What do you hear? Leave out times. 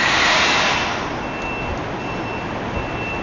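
A commuter train standing at a station platform.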